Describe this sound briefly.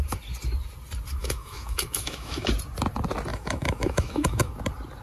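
Handling noise from a phone camera moved around under a car's dashboard: scattered light clicks and rustles, over a faint low rumble.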